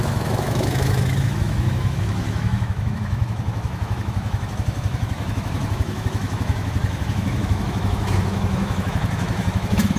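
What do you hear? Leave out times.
A 2016 Honda Rancher 420 ATV's single-cylinder four-stroke engine idling steadily, with fast, even firing pulses.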